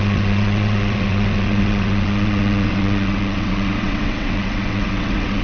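VW Citi Golf 1.8-litre four-cylinder engine, heard from inside the cabin, running at a steady 3,000 rpm with the car stationary. It is being held at sustained revs to test oil pressure on a newly fitted oil pump.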